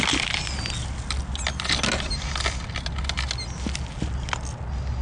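Rummaging through a tackle bag: a plastic compartment tackle box and lures clicking and rattling in short, scattered clicks, the sharpest just after the start, over a steady low rumble.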